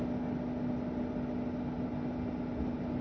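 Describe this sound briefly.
Electric commuter train running at speed, heard from inside the carriage: a steady rumble of wheels on rails under a constant low hum.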